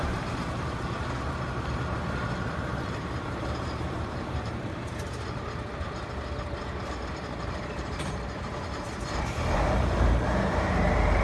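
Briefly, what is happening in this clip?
Tatra 815's air-cooled V12 twin-turbo diesel pulling a heavy lowboy trailer at low speed, the engine running with a deep rumble and turbo whistle.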